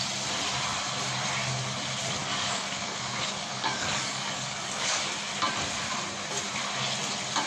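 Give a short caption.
Chicken pieces and garlic-ginger paste sizzling in hot oil in a stainless steel pot, stirred with a wooden spatula that scrapes and clicks against the pot again and again. A faint steady low hum runs underneath.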